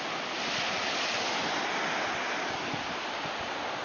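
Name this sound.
ocean surf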